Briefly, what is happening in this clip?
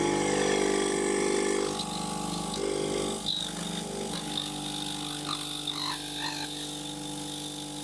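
DWM Copeland semi-hermetic refrigeration compressor running on the bench, its three-phase motor fed from single-phase 240 V through run capacitors and a kickstart kit, with a steady hum.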